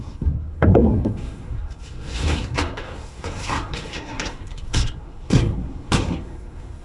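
Scattered knocks and thumps from equipment being handled to get a small ride-on high-grass cutter tractor down. The loudest comes about a second in, with a few more strikes later on.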